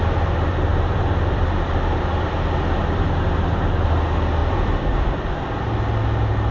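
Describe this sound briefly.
Light aircraft's engine and propeller droning steadily in the cockpit in flight.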